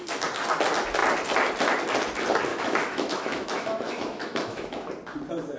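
Audience applause: many people clapping, starting suddenly and easing off slightly toward the end.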